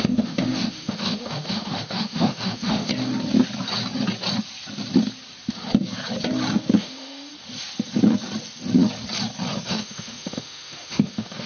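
Long-handled metal slotted ladle stirring and scraping tomatoes and onions around a large aluminium pot, in quick irregular strokes, over a steady sizzle of frying in oil and dalda. The stirring stops near the end, leaving only the sizzle.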